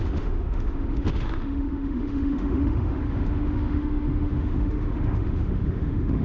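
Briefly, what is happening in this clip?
Electric scooter riding along a city street: heavy wind and road rumble on the microphone.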